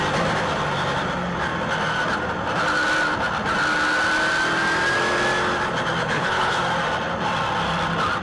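A Trans Am race car's engine at racing speed, heard onboard: loud, its pitch climbing steadily and breaking back several times at gear changes.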